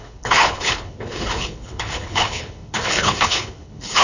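Wide metal scraper blade scraping water-soaked wallpaper off a plaster wall, in several short scraping strokes; the loudest comes near the end.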